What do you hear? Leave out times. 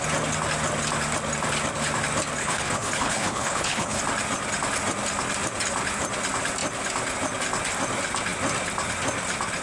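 Old Ruston Hornsby horizontal diesel engine running steadily under load, belt-driving a chakki flour mill, with a rapid mechanical clatter throughout.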